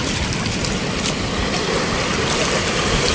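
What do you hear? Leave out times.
Floodwater rushing steadily through a barrage sluice gate, with wind rumbling on the microphone.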